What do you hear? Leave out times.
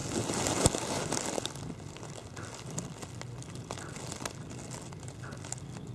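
A cat purring steadily.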